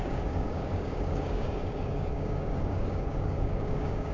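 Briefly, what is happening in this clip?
Diesel locomotive at the head of a freight train approaching slowly, its engine running with a steady drone and rumble.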